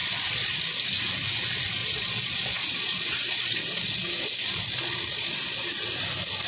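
Crushed garlic sizzling in hot oil in a kadhai: a steady hiss with small crackles that starts as the garlic hits the oil.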